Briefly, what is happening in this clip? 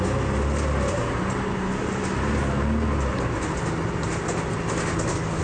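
Volvo Olympian double-decker bus heard from the upper deck.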